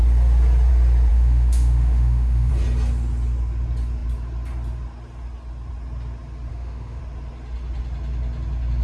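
Schindler 330A hydraulic elevator's pump motor running with a loud, steady low hum as the car travels up. It eases off about four and a half seconds in and stops near the end.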